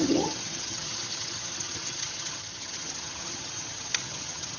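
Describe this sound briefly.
Drumstick and besan (gram flour) curry sizzling steadily in a pan over a low flame, an even high hiss.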